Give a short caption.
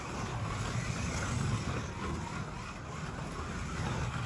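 Two 1/32-scale RevoSlot slot cars running laps on a Ninco plastic track: their small electric motors whine continuously, rising and falling in pitch as the cars speed up and brake.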